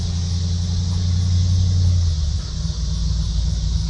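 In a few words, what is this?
cicadas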